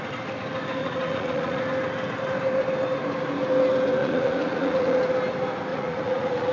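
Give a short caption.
Steady din of a busy market street dominated by traffic noise.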